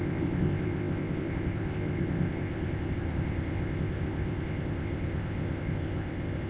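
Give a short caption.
Steady drone inside a Boeing 777-200ER's cabin, engines and air conditioning running, with a constant low hum.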